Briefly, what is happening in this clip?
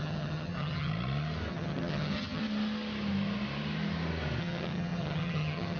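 Off-road 4x4's engine revving up and down over and over as it works its wheels through deep mud.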